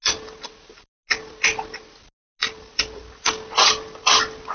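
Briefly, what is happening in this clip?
Close-miked chewing of lettuce-wrapped braised pork belly: crisp crunches of fresh lettuce leaves in quick, separate bites with silent gaps between them, mixed with the crackle of leaves being handled and folded.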